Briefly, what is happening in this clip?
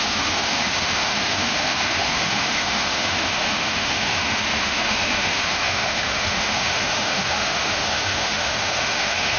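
Solar-powered paddlewheel aerator's eight-blade paddlewheels spinning and churning pond water, a steady, continuous splashing.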